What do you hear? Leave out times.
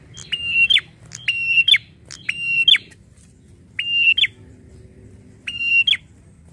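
Red-headed tailorbird calling.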